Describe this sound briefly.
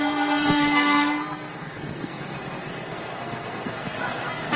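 Semi-truck air horns blowing as tractor-trailers drive past over the drone of their diesel engines.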